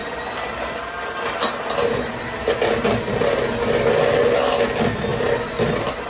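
Electric hand mixer running with a steady motor whine, its beaters creaming butter and cream cheese in a stainless steel bowl. The sound grows louder and more uneven in the middle as the beaters work through the mixture. Near the end the whine drops in pitch as the motor winds down.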